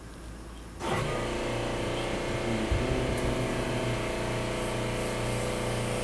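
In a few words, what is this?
air compressor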